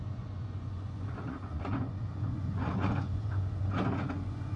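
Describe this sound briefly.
Komatsu PC300 hydraulic excavator's six-cylinder diesel engine running steadily, with irregular metallic clanks and knocks from the machine's tracks and bucket on rock.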